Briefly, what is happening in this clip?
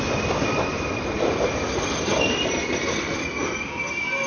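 R32 subway train pulling out along the platform, wheels squealing in a thin high tone over the running rumble. The sound slowly fades as the last car draws away.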